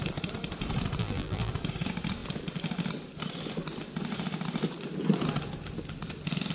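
Footsteps crunching through dry fallen leaves, with close rustling of clothing and gear: a dense, irregular crackle over a low rumble.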